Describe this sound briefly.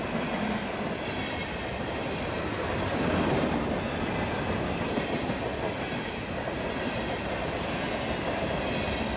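Railroad cars rolling past, their wheels clattering steadily over the rail joints.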